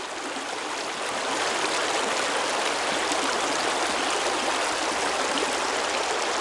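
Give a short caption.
Shallow stream running over stones.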